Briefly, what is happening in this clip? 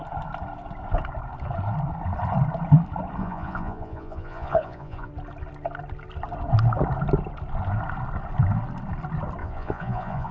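Water heard through a camera held underwater: a steady muffled gurgling and swishing with small knocks now and then.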